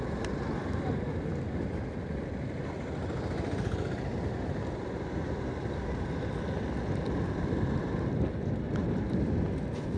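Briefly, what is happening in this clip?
Motorcycle ridden at speed on an open road: wind rushing over the handlebar-mounted microphone, with engine and tyre noise underneath.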